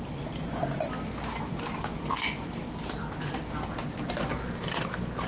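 A German Shepherd crunching a piece of raw carrot: a few sharp, crackly crunches, the loudest about two seconds in.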